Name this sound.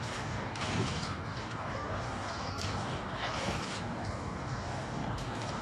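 oars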